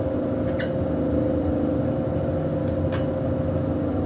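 Steady low hum with two faint clicks, one about a second in and one near the end, as the high-pressure hose coupling is unscrewed from the SCBA air cylinder valve.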